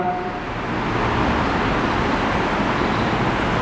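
A steady rushing background noise, with a few faint high squeaks of a marker writing on a whiteboard in the middle.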